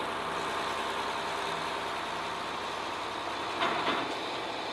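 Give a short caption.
John Deere farm tractor engine running steadily while its front-end loader scoops and dumps hay, the engine note shifting a few times as the loader works.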